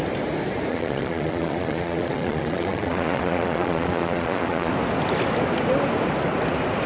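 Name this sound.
river rapids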